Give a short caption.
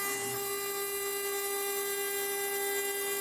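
CNC-1218 router's spindle milling a wet stone slab with a small engraving bit under a coolant jet: a steady whine with many overtones.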